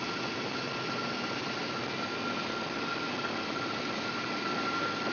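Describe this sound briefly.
Cabin noise of a jet airliner on its landing approach: the steady rush of the wing-mounted jet engines and airflow.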